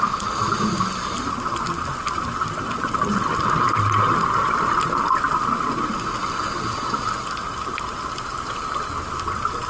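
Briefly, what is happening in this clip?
Underwater ambience picked up by a diving camera on a reef: a steady muffled watery noise with scattered faint clicks and crackles.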